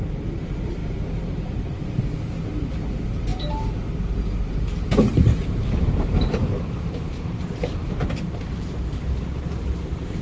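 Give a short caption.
Kawasaki–CRRC Sifang C151A metro train braking into a station, heard from inside the car.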